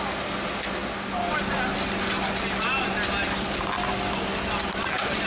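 Indistinct voices of people talking in the background over a steady low hum, with a few sharp clicks or knocks about half a second in and again near the end.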